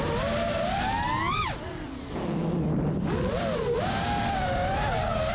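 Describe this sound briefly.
Brushless motors and propellers of a 5-inch FPV quadcopter whining.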